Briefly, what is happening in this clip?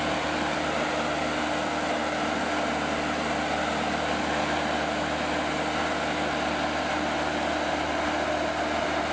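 Engine of a Vimek 404 T3 compact thinning harvester running at a steady, unchanging speed as the machine drives, a constant drone with a held tone.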